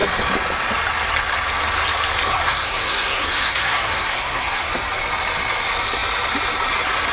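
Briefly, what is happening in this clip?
Garden hose running, a steady spray of water onto a fish and its cutting board as it is rinsed.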